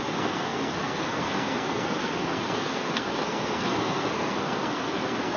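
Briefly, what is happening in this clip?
Jhelum River rapids rushing steadily over rocks, a continuous full roar of white water.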